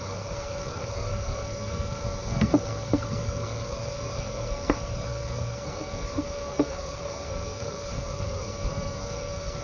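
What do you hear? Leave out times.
Steady background hum and hiss, with a few faint, irregularly spaced knocks.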